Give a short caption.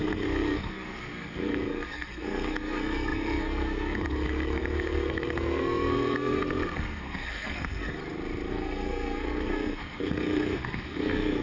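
Electric go-kart's drive whining, heard onboard: the pitch climbs steadily along each straight and drops away several times as the kart slows for the corners.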